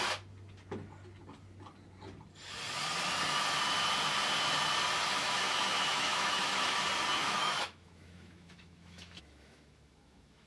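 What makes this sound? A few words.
drill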